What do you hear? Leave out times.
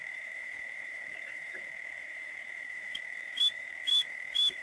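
Night chorus of frogs at a waterhole: a steady high-pitched ringing trill.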